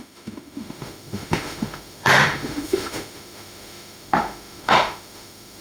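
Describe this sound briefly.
Wire whisk beating eggs and sugar in a glass bowl: fast, dense clicking and scraping of the metal wires against the glass.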